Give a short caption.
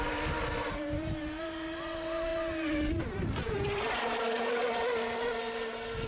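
Several 3.5cc nitro-engined RC multihull race boats running flat out, a steady high-pitched engine whine with more than one tone.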